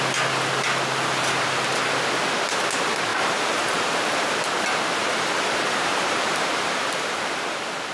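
Wood campfire crackling, with scattered sharp pops over the first half, against a steady rushing hiss that fades out near the end.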